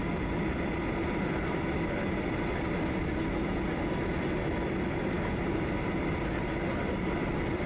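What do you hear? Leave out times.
Boeing 737-800 cabin noise while taxiing: the CFM56-7B turbofan engines running at low power, a steady rumble with a few faint, even high tones over it.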